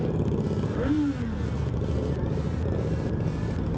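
Motorcycle engines running low and steady at walking pace in slow traffic, from the rider's Yamaha XJ6 and the motorcycles just ahead. A brief falling tone comes about a second in.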